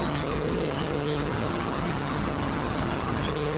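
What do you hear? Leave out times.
Mobile phone ringback tone heard faintly through the earpiece: two double rings, each a pair of short beeps, as a call goes unanswered.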